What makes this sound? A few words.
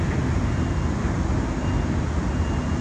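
traffic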